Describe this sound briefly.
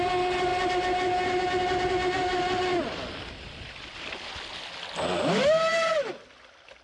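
Motor of a radio-controlled boat whining under throttle.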